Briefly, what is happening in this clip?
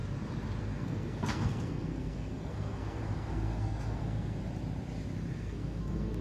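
Motor vehicle engine running steadily close by, a continuous low rumble.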